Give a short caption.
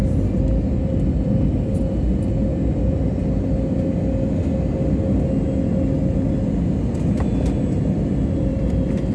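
Steady low roar of cabin noise inside a jet airliner during its descent to land.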